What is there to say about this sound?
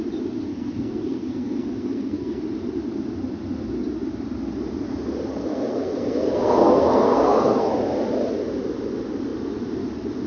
Soundscapes > Nature
Ocean sounds on a windy day in East London,South Africa.